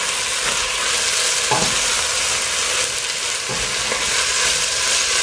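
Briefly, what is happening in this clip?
Canned tuna sizzling as it is stirred into a pot of sautéed onions and tomatoes: a steady frying hiss, with a few clicks of the spoon and fork against the pot.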